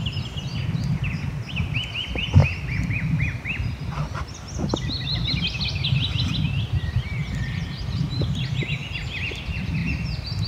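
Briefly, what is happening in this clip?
Songbirds singing in rapid chirping trills, one phrase after another, over a low steady rumble. A few faint knocks come from handling the hatchet head and wooden handle.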